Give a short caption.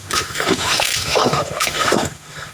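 Footsteps squelching in deep, soft mud, a wet sucking squelch with each step at an uneven walking pace.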